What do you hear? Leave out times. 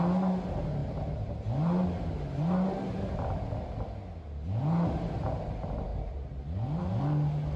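Mercedes-AMG GT 43 4-Door Coupe's turbocharged 3.0-litre inline-six revved hard while stationary through a Fi valvetronic cat-back exhaust with the valves open in sport mode.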